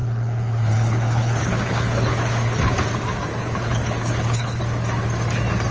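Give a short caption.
Komatsu D31P crawler bulldozer's diesel engine running steadily with a constant low hum, along with a continuous mechanical clatter.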